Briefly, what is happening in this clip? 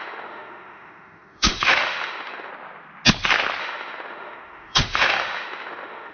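Ruger 10/22 takedown semi-automatic rifle firing CCI Mini-Mag .22 Long Rifle hollow points.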